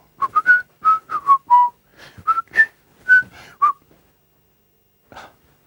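A man whistling a tune: about a dozen short, clear notes stepping up and down in pitch for about four seconds, then stopping.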